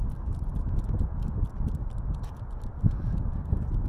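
Footsteps of a person walking on pavement, a series of soft irregular thumps over a steady low rumble of wind on the microphone.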